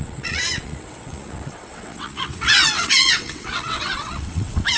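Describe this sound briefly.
Seagulls calling.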